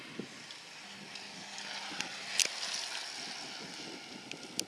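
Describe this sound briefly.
Steady rushing noise of wind on the microphone as racing bicycles pass along the road, with a few scattered sharp clicks.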